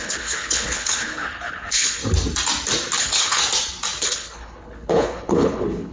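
A dog's claws clicking rapidly on a hardwood floor as it scrambles after and pushes a small ball, with two louder short sounds a little past the middle. Near the end there is a brief wavering whine, and the clicking starts up again.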